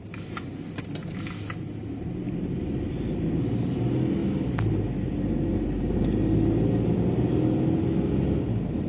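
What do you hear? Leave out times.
A car driving, heard from inside the cabin.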